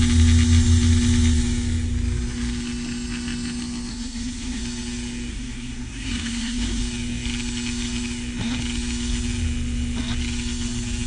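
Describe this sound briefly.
Small electric motor running steadily with a constant hum, typical of a bench power tool such as a sander or edge burnisher in leatherwork.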